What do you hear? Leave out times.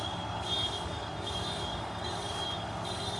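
Siemens Charger diesel locomotive ringing its bell in a steady repeated ding over its running engine.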